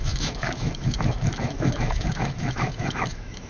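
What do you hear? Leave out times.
Stone roller grinding cumin and coriander seeds on a wet stone slab (shil-nora), a gritty scraping of repeated strokes.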